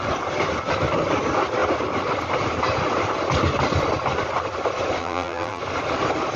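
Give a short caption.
Indian Railways express passenger coach running at speed, heard from its open window: a steady rush and rumble of wheels on rails, with frequent clicks and knocks from the wheels over the track.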